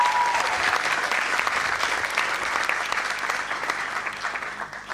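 Audience applauding in an auditorium, the clapping thinning out and dying down near the end.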